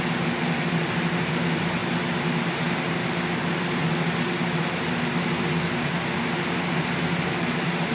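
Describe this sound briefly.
Steady, unchanging machine hum: a low drone with an even hiss over it.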